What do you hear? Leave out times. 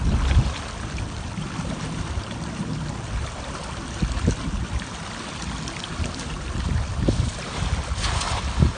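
Wind buffeting the microphone in uneven gusts over the sound of moving water running past the shore.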